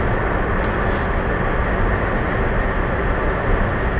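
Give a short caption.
Steady road and tyre noise of a Tesla driving at highway speed, heard from inside the car, with no engine note.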